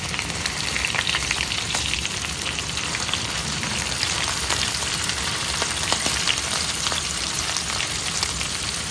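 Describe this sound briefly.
Chicken skewers frying in hot oil in a pan.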